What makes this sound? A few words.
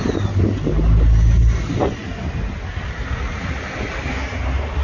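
road traffic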